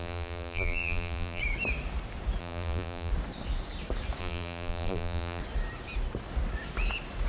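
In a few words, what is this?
footsteps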